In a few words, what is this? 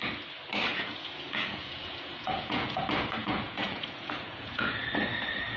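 spatula on pan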